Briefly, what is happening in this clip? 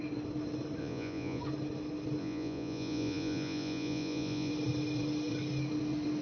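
Metal lathe running with a steady hum from the spindle drive while turning a steel workpiece.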